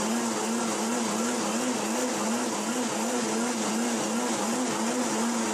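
Blendtec Designer 625 blender motor running loud and steady while blending ice and frozen fruit into a smoothie, its whine wavering evenly in pitch about twice a second as the contents churn.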